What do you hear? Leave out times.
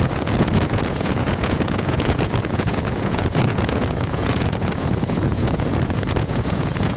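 Loud, steady wind buffeting the microphone from a moving passenger train's open window, over the train running along the track.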